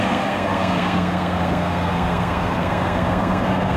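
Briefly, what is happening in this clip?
Large diesel engines of a Komatsu PC2000 mining excavator and a CAT 777G haul truck running steadily, a continuous heavy drone with a low hum.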